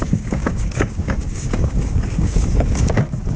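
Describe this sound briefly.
Hooves of a harnessed draft horse clopping at a walk on a snow-covered road, many hoofbeats in a steady run. A heavy low rumble of wind on the microphone lies under them.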